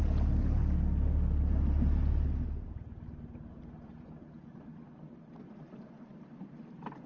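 Wind buffeting the microphone on a small boat under way, a loud, even low rumble that cuts off suddenly a little under three seconds in, leaving a much quieter wash of open water.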